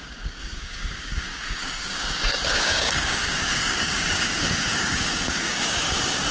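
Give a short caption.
Ocean surf breaking and washing up a sandy beach in a steady rush that swells and eases, with wind buffeting the microphone.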